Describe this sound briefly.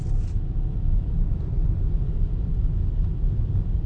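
Toyota Corolla driving on a wet training track, heard from inside the cabin: a steady low engine and road noise.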